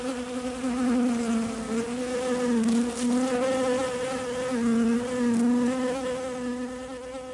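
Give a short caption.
A honeybee buzzing in flight.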